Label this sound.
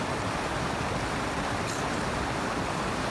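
stream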